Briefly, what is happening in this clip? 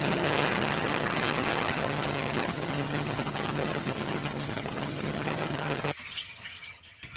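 Aluminium stovetop pressure cooker letting off steam past its whistle weight.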